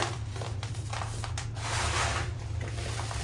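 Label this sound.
baking soda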